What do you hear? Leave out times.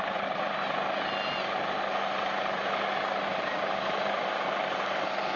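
Coastguard search and rescue helicopter hovering low over the sea, a steady, unbroken noise of rotors and engines.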